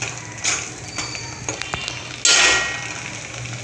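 A steel ladle clinking lightly in an aluminium pot of thick masala paste, then one loud metal clank with a short ring about two and a half seconds in as the ladle is knocked against the pot and lifted out.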